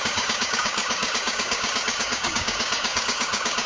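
Sustained full-automatic fire from an airsoft/BB gun: a rapid, even stream of shots without a break.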